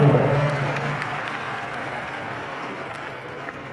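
Arena audience applauding, the clapping dying away steadily over a few seconds.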